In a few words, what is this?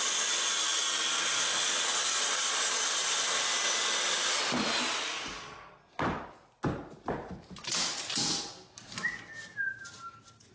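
circular saw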